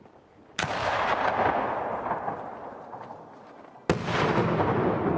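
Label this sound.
fireworks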